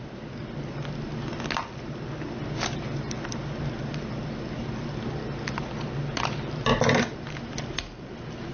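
Scissors snipping and clicking at the plastic tie that holds a tag to a hard plastic toy genie lamp, with plastic handling knocks: scattered sharp clicks and a louder cluster about three quarters of the way through, over a steady low hum.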